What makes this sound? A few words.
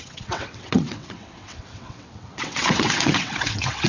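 water splashing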